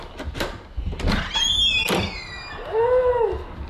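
A front door's keypad deadbolt and handle being worked and the door opened: a series of sharp clicks and knocks in the first two seconds, with a brief high squeak around two seconds in. A short rising-and-falling vocal sound follows about three seconds in.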